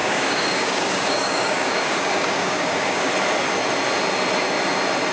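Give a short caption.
Steady cockpit noise of an Embraer Phenom 100 in the climb: its two Pratt & Whitney PW617F turbofans and the rush of air over the airframe, with a thin steady high whine above it.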